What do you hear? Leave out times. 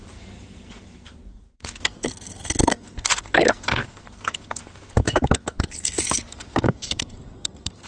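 Dehydrated vegetable flakes crackling and rustling as they are scraped and brushed off a silicone mesh dehydrator sheet and wire trays. Scattered clicks come first.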